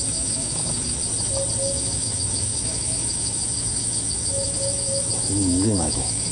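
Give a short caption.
Steady, high-pitched insect chorus with a fast pulsing texture.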